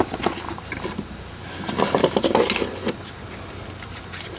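Handling noise as a camera is picked up and moved: a few scattered clicks and knocks near the start, then a denser run of knocks and rubbing about two seconds in.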